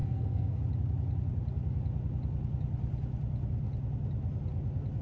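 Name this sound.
truck engine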